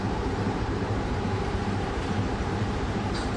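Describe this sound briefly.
A fishing trawler's engines and deck machinery running with a steady, throbbing drone while the trawl is hauled astern.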